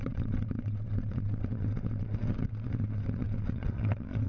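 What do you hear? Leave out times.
Cyclocross bike riding fast over a dirt and grass course, picked up by a GoPro mounted on the bike: a loud, steady low rumble of wind buffeting the camera microphone and the knobby tyre rolling, with scattered clicks and rattles from the bike over bumps.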